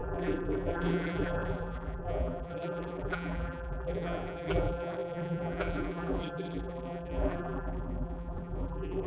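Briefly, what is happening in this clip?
Indistinct voices in a large gym room.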